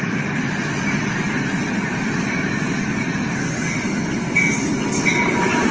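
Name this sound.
toy train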